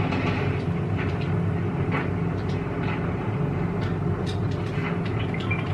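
A steady low rumble, even throughout, with a few faint soft ticks.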